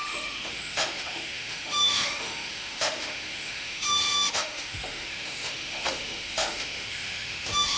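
Homemade rotating-drum firewood cutter running steadily, its cutting disc biting through the upright poles about once a second, each cut a short, sharp burst over the machine's steady drone.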